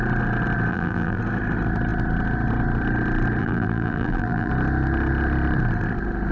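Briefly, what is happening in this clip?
BMW R 1250 GS Adventure's boxer-twin engine running under way on an uphill ride, over steady wind and road noise.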